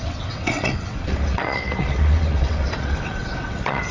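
Small ceramic bowls clinking: a few sharp clinks, the loudest about one and a half seconds in and another near the end, each followed by a brief ring.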